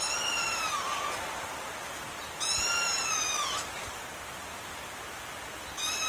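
A kitten mewing in high, thin calls while carried in its mother cat's mouth: two calls about a second long, each dipping slightly at the end, and a third starting near the end.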